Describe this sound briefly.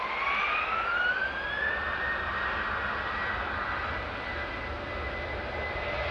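Boeing 737-800's CFM56 jet engines spooling up for takeoff.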